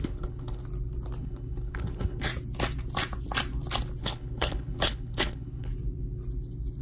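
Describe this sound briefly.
Food-prep handling sounds on a wooden cutting board: a few knocks and rubs as a lemon is rolled under a hand.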